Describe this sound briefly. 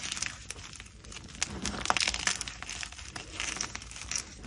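Dyed and plain chalk crunching as it is bitten and chewed: a rapid, irregular run of crisp crunches with short pauses.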